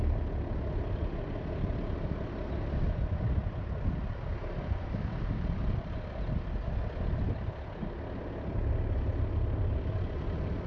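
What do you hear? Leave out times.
Flatbed truck's engine idling steadily with a low rumble.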